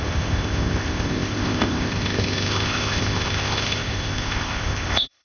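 Steady low rumble of a moving vehicle's engine and road noise, heard from inside the cab. It cuts off abruptly about five seconds in.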